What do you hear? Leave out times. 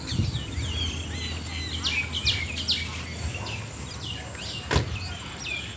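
Small birds chirping and whistling in short, quick calls over a low background rumble.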